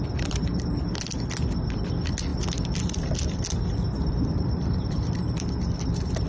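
Groundhog chewing food held in its paws, making small irregular crunching clicks, over a faint steady high-pitched tone.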